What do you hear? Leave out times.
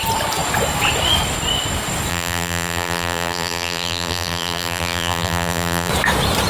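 Stone pestle knocking and grinding in a stone mortar (Indonesian cobek and ulekan).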